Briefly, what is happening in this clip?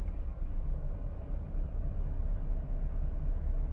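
Volvo FH truck's diesel engine running steadily at low revs, heard from inside the cab. Brief knocks and rustles cut in over it.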